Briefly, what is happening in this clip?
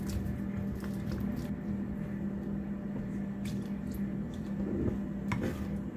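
Mashed pumpkin being stirred into milk with a plastic spatula in a glass bowl: wet squelching with scattered light clicks of the spatula against the glass, over a steady low hum.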